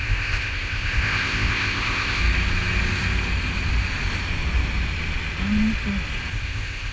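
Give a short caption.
BMW S1000RR's inline-four engine running steadily under way, mixed with rushing wind and road noise on the onboard microphone.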